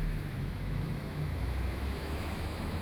in front of the Convenience store, traffic noise, Sony PCM D50+ Soundman OKM II